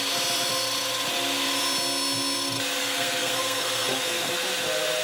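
Electric router in a router table running steadily while a hardwood strip is fed along the fence past the bit, cutting a groove.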